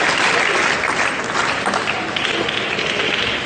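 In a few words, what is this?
applause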